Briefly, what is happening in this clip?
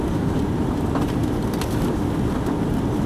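Airliner cabin noise during the approach: a steady rush of engine and airflow noise from an Airbus A340-600 with its four Rolls-Royce Trent 500 engines, with a constant low hum running through it.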